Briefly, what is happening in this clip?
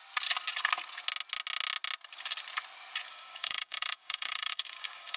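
Metal parts of a Stanley No. 120 block plane clicking and clinking as it is taken apart, with a few sharper knocks.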